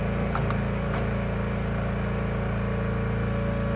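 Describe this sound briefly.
Engine running steadily at a constant speed, with a few brief knocks.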